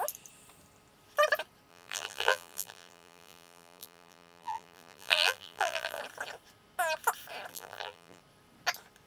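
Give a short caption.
A person's voice in short wordless bursts, about half a dozen of them, with quiet pauses between.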